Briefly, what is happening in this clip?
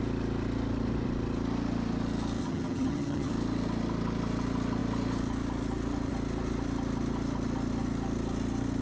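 Sears Suburban 12 garden tractor engine running steadily.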